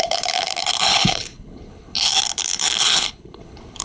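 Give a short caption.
Crunching as a large freeze-dried marshmallow is bitten and chewed close to the microphone.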